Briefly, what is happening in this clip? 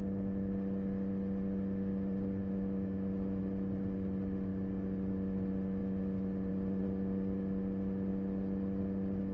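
Yamaha XSR900's 890 cc inline three-cylinder engine breathing through a Spark aftermarket exhaust, heard while riding: after a brief settle it holds one steady note, cruising at a constant engine speed.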